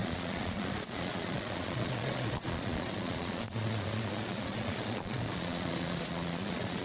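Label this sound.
rain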